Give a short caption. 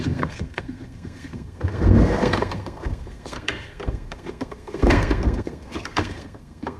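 Plastic clicks, knocks and thunks as a UPS battery backup's plastic case and front battery cover are pushed back into place and the unit is handled on a wooden bench.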